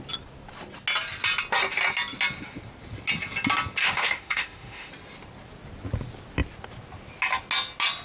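Hammer striking the metal wedges of a Strainrite wedge-style net board clamped onto woven wire fence, driving them in so the board grips the wire. Clusters of sharp metallic clinks in the first half, then a quick run of strikes, about four a second, near the end.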